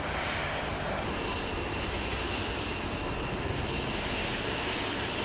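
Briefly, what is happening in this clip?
Airliner engines growing louder as a plane closes in, their whine bending down in pitch as it passes.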